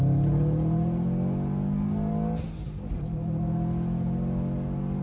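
Turbocharged 2.5-litre flat-four boxer engine of a tuned Subaru WRX STI accelerating hard, heard from inside the car. The engine note climbs for about two and a half seconds and drops with an upshift, then climbs again for about three seconds and drops with a second upshift near the end.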